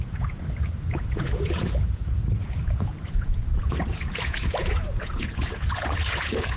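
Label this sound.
gear handling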